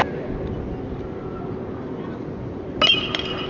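A metal baseball bat hitting a pitch: one sharp ping with a short ringing tail about two and a half seconds in, over faint ballpark ambience. Just after the start the louder sound before it cuts off abruptly at an edit.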